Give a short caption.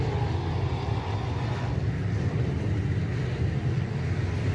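A field of IMCA Modified dirt-track race cars running on the track, their V8 engines blending into a loud, steady drone.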